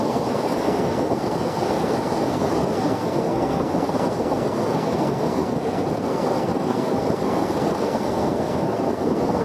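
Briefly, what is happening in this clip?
Steady road noise of a car at highway speed.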